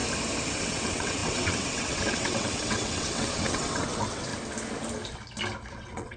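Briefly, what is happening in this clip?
Shower running: a steady hiss of water spray splashing, with now and then a sharper splash.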